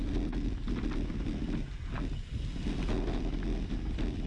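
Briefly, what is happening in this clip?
Steady rumbling wind and road noise with frequent small knocks and rattles, as from a camera carried on a mountain bike riding a trail.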